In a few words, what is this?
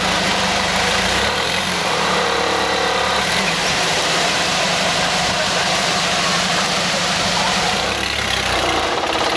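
vehicle engine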